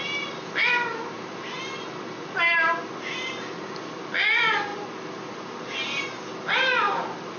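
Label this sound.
cat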